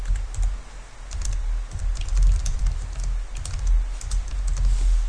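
Typing on a computer keyboard: quick, uneven runs of keystrokes, with a heavy low thump under the clicks.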